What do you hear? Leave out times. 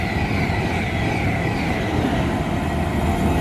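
Avanti West Coast express passenger train passing through the station at speed without stopping.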